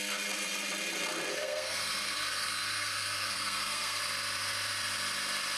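Bench grinder with a polishing wheel running steadily with a motor hum, and from about two seconds in a louder hiss as a freshly silver-plated piece is pressed against the spinning wheel to buff the dull plating to a shine.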